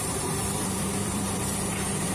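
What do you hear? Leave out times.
Crawler bulldozer's diesel engine running steadily as the dozer pushes soil with its blade.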